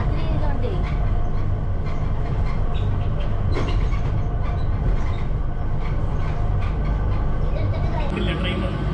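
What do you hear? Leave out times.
Airport Skytrain people-mover carriage in motion, heard from inside: a loud, steady low rumble with a faint steady whine over it.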